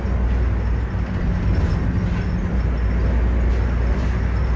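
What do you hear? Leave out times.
City bus running, heard from inside.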